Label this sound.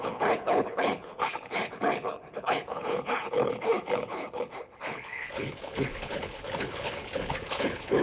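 animal growl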